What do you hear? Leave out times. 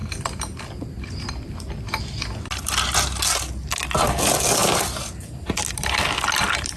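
Metal spoon stirring ice cubes and fruit pieces in a ceramic bowl.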